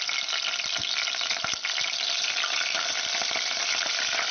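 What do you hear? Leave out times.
Ground beef frying in hot oil in a small stainless steel saucepan: a steady sizzle with scattered pops as the oil spatters.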